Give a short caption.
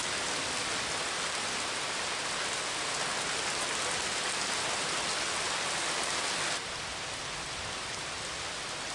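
Steady rain falling, an even hiss of many drops.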